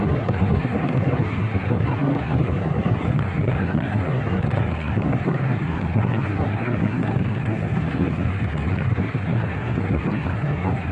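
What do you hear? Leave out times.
Steady rush of wind and road noise in a car cabin as the car drives at highway speed.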